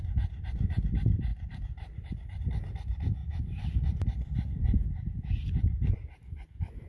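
Dog panting rapidly and steadily, growing quieter about six seconds in.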